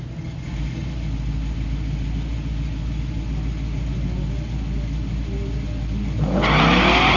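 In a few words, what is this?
car engine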